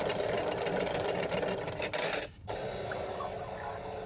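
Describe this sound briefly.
Kid Connection toy washing machine running its hand-wash cycle: a small motor whirring steadily as the plastic drum turns with coloured balls inside.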